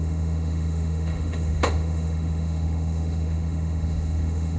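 Kobelco mini excavator's diesel engine running steadily as it grades dirt. A single sharp knock comes about two seconds in.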